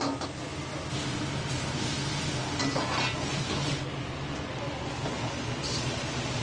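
Food sizzling as it is stir-fried in a wok over a gas burner, with a metal ladle knocking and scraping against the wok a few times.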